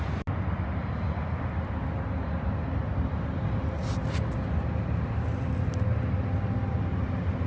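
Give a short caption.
Steady low rumble of road traffic, with a few brief high hisses over it.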